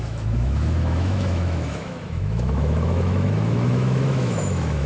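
Toyota Land Cruiser LJ77's four-cylinder diesel engine revving under load as it drives its mud tyres through a muddy track. The revs drop briefly about two seconds in, then climb again and ease off near the end.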